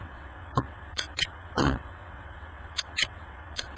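Computer mouse clicking: several sharp clicks, mostly in pairs, with one louder soft thump about halfway through.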